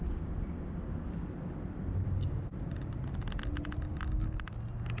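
Steady low outdoor rumble, with a run of light clicks and taps from about halfway in as the cardboard box of a new time switch is handled and set down.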